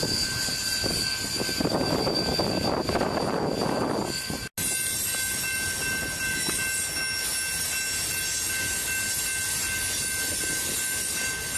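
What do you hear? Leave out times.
Freight train rolling past close by, with wheels clacking over the rail joints.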